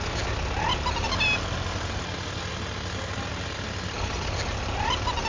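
A vehicle engine running with a steady low rumble, joined by two short bursts of high rising chirps, about a second in and again near the end.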